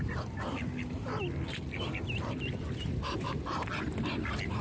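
A flock of ducks, mostly mallards, quacking and calling over one another in many short, overlapping calls while they crowd in for food; the noise is a lot, taken by those feeding them as the ducks being happy.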